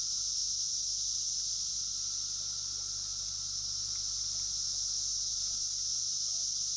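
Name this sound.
insects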